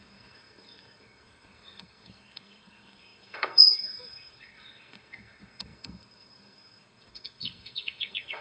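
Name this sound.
musk duck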